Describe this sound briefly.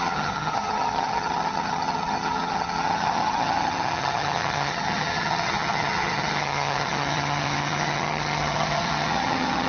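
Onboard sound of a Swissauto 250 four-stroke twin kart engine at racing speed, its pitch falling off into corners and climbing again under acceleration.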